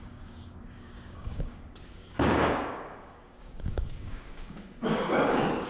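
A loud, sudden bang just before two and a half seconds in that fades over about a second, with a couple of duller thumps around it and a noisy rustle near the end.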